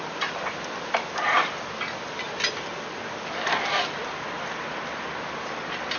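Irregular sharp clicks and knocks, about a dozen spread over several seconds and strongest about one and a half and three and a half seconds in, over a steady background hiss.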